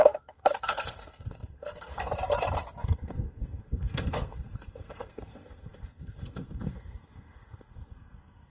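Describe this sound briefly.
Cookware handled at an open wood fire: a metal cooking pot and a plastic colander knocking and clinking, in scattered short clicks.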